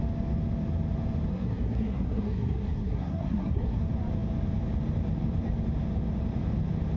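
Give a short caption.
Inside the cabin of a Boeing jet airliner: the steady rumble of the jet engines and airflow, with a thin steady whine riding above the low roar, unchanging throughout.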